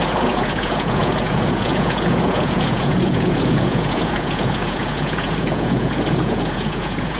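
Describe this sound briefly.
Steady hiss of heavy rain pouring down in a storm.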